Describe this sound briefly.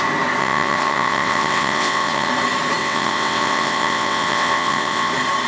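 Cleaver blade knocking on a cutting board while slicing ginger.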